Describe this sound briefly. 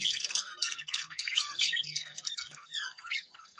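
A flock of budgerigars chattering and squawking, a dense, rapid, high-pitched warble that comes in busy bouts with short lulls between them.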